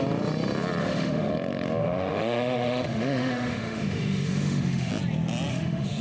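Several motocross dirt bikes racing past, their engines revving up and down in quick rises and falls in pitch as the riders open and close the throttle, over a steady drone of more bikes running.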